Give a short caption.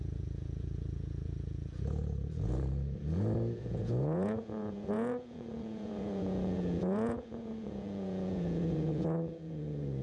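2012 Chevrolet Camaro LS's 3.6-litre V6 through a Borla aftermarket exhaust, idling steadily.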